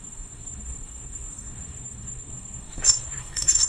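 Spinning reel worked just after a cast: about three seconds in, a sharp metallic click with a brief ringing, followed near the end by a short cluster of small metallic clicks as the reel is engaged and begins to turn.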